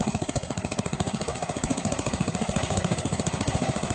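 Single-cylinder engine of a restored 1964 John Deere 110 garden tractor running steadily at idle, an even, rapid pulse of firing strokes through the muffler, a little softer after about a second and a half.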